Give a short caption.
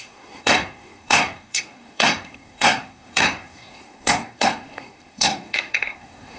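Blacksmith's hammer striking a red-hot 3/8-inch square iron bar on the anvil, forging the bevelled scarf for a scarf weld.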